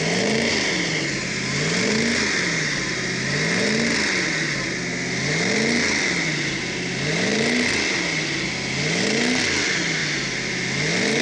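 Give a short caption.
Freshly rebuilt MerCruiser 454 big-block V8 running in for break-in.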